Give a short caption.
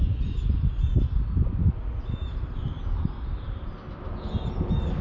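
Small birds chirping in short, repeated calls, heard in little clusters, over a louder uneven low rumble with a few brief knocks.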